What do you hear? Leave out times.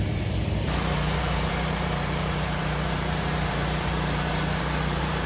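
Engine running steadily.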